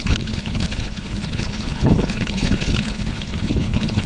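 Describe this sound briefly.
Wind rumbling on a mountain bike's action-camera microphone as the bike rides over a rough gravel trail, with scattered knocks and rattles from the bike over the stones.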